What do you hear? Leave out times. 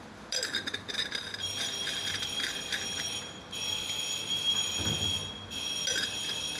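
Stainless-steel dyeing beaker lids being twisted and handled.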